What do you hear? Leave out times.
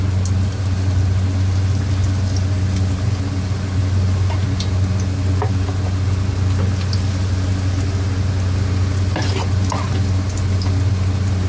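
Corn fritter batter deep-frying in hot oil in a pan, a steady sizzle over a steady low hum. A few sharp clicks of a metal spoon against the pan as more batter is spooned in.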